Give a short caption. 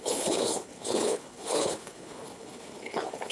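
Close-miked eating sounds of ramyeon and gimbap: steady wet chewing and crunchy biting.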